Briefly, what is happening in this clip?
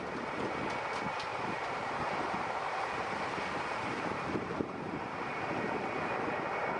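Erickson S-64 Air-Crane heavy-lift helicopter running steadily: a constant, loud rotor and engine noise with a thin steady high tone over it.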